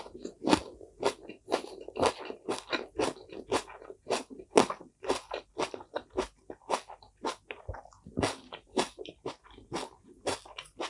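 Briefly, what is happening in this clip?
Close-miked chewing of mouthfuls of fried rice and raw salad: wet mouth sounds with rapid crisp crunching clicks.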